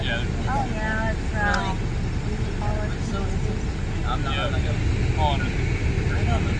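Indistinct voices of people talking at a distance, in short scattered phrases, over a steady low rumble.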